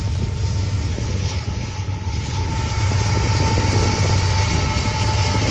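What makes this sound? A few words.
freight train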